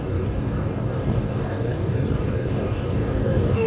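Steady rumble and hum of a Morgantown Personal Rapid Transit pod running along its guideway, heard from inside the cabin. A few short pitched sounds come near the end.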